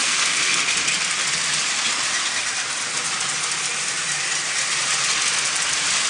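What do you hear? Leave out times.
LEGO toy trains running on plastic track.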